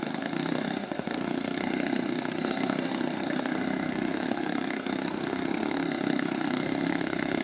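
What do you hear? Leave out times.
Ugly Stick RC airplane's .70-size two-stroke glow engine running on the ground with the propeller turning.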